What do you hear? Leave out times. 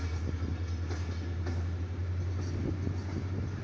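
Pakistan Railways passenger coaches rolling past at speed, their wheels clicking steadily over the rail joints.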